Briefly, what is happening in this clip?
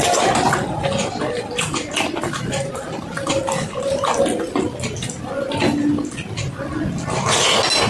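Fingers mixing and squeezing water-soaked rice (panta bhat) on a steel plate: faint wet squelching with small clicks and drips.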